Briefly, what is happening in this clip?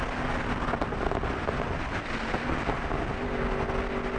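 Heavy wind rush over the microphone at highway speed, with the 2023 Yamaha R1's crossplane inline-four running steadily underneath, its pitch stepping slightly a few times.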